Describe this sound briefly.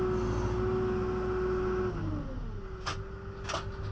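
John Deere 310SG backhoe's diesel engine running steadily at raised speed with a constant whine, heard from inside the cab.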